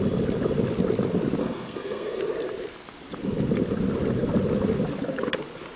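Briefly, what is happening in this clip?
Scuba diver breathing underwater, heard through the camera housing.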